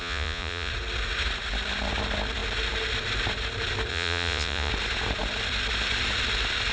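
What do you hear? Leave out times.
Turbocharged Mazda MX-5 BP 1.8-litre four-cylinder engine of an Exocet running hard, with a heavy low rumble and noise throughout.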